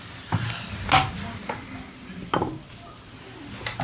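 Small lock-disassembly tools being set down on a felt-covered bench: a few light knocks and clicks, the sharpest about a second in.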